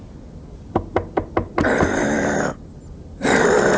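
A quick series of about five knocks on a door, a visitor asking to be let in, followed by two longer, louder sounds about a second apart.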